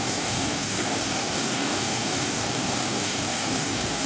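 Waterfall pouring into a rocky plunge pool: a steady, unbroken rush of water.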